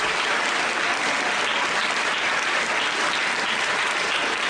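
Studio audience applauding steadily, a dense even clatter of clapping.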